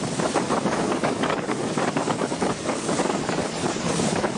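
Loud wind buffeting the microphone over the steady rush of a fast-flowing flooded river.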